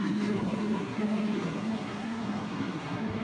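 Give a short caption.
A pack of GT race cars running past at racing speed, several engine notes overlapping.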